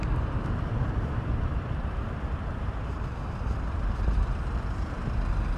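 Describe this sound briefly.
Road traffic noise on a city street.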